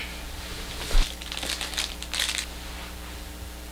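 A single knock about a second in, then faint rustling and shuffling of someone searching the floor by hand for a small dropped plastic part.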